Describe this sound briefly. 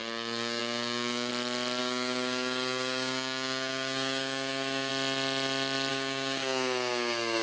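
Homemade 6.5 cc single-cylinder four-stroke methanol glow model engine with a rotary valve, running at a steady high speed on the test bench.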